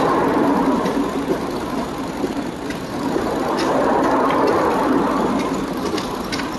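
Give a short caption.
Steady rumbling background noise inside a concrete tunnel, slowly swelling and fading.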